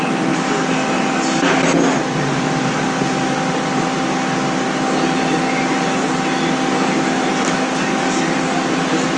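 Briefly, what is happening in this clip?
A steady electrical hum holding a few fixed tones, with a few short knocks and clatters of welding gear being handled.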